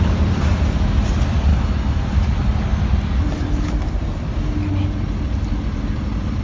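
Steady low rumble of an idling vehicle engine, with a few sharp knocks near the end as a plastic pet travel carrier is pushed into a car.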